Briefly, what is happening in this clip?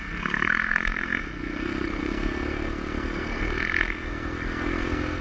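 Kawasaki KLX150 dirt bike's single-cylinder engine running as the bike is ridden, its pitch rising and falling with the throttle.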